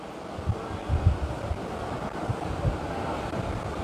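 Steady low background noise through a microphone during a pause in a talk, with one sharp click just after the start and a few soft low thumps about a second in.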